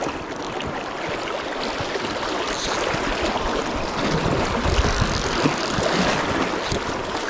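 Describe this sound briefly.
Fast-flowing shallow creek water rushing steadily over gravel, with some wind on the microphone.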